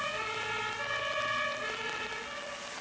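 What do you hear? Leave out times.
German fire engines' two-tone Martinshorn sirens sounding their alternating high-low call as they drive past.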